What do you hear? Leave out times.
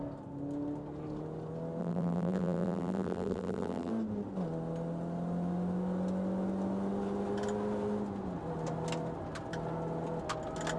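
Renault Clio RS's 2.0-litre four-cylinder engine heard from inside the cabin on track.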